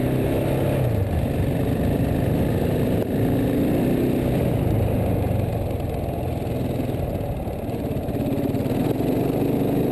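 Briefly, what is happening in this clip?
Adventure motorcycle engine running under way.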